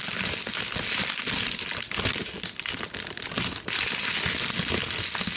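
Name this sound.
cellophane wrap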